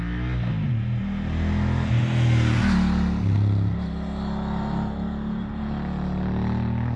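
Honda Africa Twin Adventure Sports' 998 cc parallel-twin engine under way, its note climbing and dropping several times as it accelerates, loudest as it passes about two and a half seconds in.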